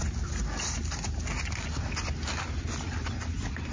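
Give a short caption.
Ridden horse walking on grass: scattered soft hoof steps and clicks of saddle and bridle over a steady low rumble.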